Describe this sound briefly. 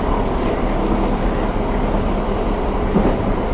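KA Taksaka passenger train running on the rails with a steady running noise.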